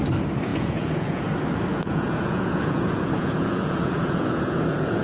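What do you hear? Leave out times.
New York City subway train running.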